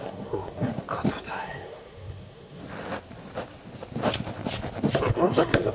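A knife working a raw sweet potato on a wooden cutting board: scattered light knocks and scrapes, turning into a quicker run of short scraping strokes in the last two seconds.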